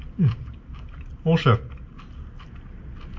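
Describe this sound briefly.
A man chewing a mouthful of rehydrated chicken curry with crunchy cabbage, broccoli and cauliflower: soft, faint chewing noises.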